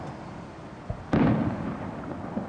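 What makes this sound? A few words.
fireworks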